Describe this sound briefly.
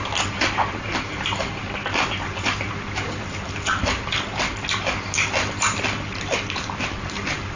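Close-up eating sounds from a person eating spiced chicken, rice and boiled egg with their hands: wet chewing and smacking of the mouth, heard as many short, sharp clicks.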